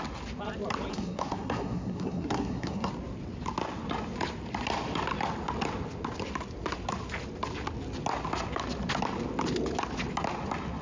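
One-wall paddleball rally: the rubber ball cracks off the players' paddles and the concrete wall in a string of sharp hits, several half a second in places.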